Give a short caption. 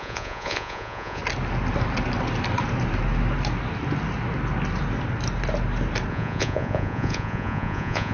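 A Lycan Shepherd puppy chewing a raw whole tilapia: faint crunching with scattered sharp clicks of teeth on the fish.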